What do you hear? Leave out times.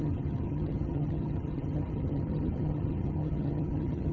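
An engine running steadily as a constant low drone, with a faint thin steady tone above it.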